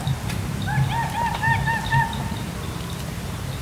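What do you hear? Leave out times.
Domestic turkey gobbling.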